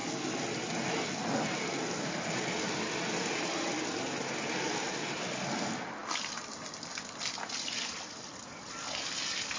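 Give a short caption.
Garden hose spraying water onto a vinyl projection screen.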